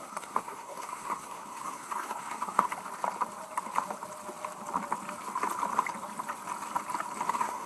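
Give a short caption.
Water rushing and splashing against the hull of a Ridas 26 sailboat driving hard through waves, with wind buffeting the onboard camera.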